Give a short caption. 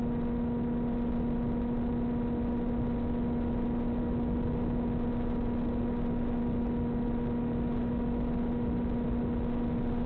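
Electric motor and propeller of a Stratosurfer RC plane in flight, heard through its onboard camera as a steady whine over rushing wind.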